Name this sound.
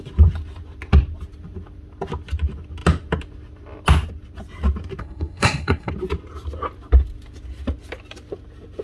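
cordless drill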